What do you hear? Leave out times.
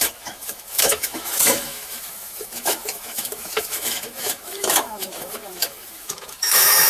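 Scattered clicks and knocks of metal band hose clamps and hoses being handled and fitted.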